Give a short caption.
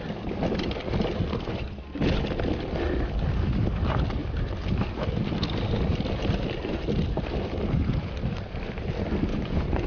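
Giant Trance full-suspension mountain bike ridden over a dirt and gravel forest trail. The tyres crunch and the bike rattles and clicks continuously over roots and stones.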